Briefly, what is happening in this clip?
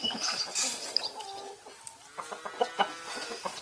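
Chickens clucking faintly.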